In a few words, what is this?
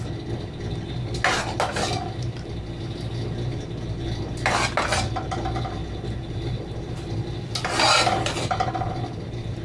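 ladle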